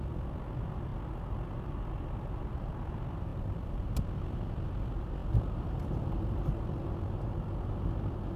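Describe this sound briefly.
Road noise of a car driving on a motorway, picked up by a dashcam: a steady low rumble of tyres and engine.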